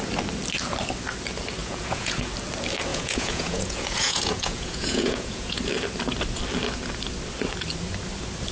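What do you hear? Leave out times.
Someone chewing a strawberry and whipped-cream sandwich on soft white bread: wet mouth sounds with irregular small clicks.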